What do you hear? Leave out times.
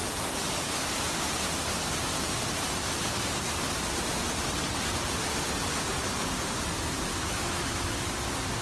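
Fountain water splashing into its basin: a steady, even rushing hiss.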